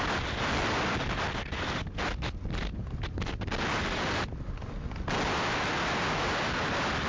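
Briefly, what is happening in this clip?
Wind buffeting the microphone of a camera riding on a wheeled dog-racing cart moving at speed, with the cart's rolling noise underneath.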